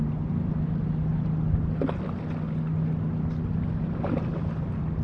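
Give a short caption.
Motorboat engines running with a steady low hum.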